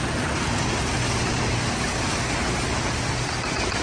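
Steady rush of the fast-flowing canal current, with a low hum beneath. Near the end, a quick run of about six small clicks.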